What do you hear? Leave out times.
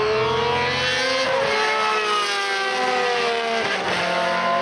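Matra 670 V12 racing engine running at high revs.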